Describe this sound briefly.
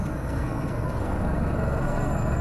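Detroit Diesel Series 50 diesel engine of a 2002 New Flyer D40LF transit bus, heard close up, running steadily at low revs for much of the time.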